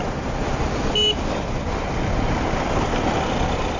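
Motorcycle under way at about 45 km/h in traffic: steady engine and wind rumble on the microphone. A short horn toot sounds about a second in.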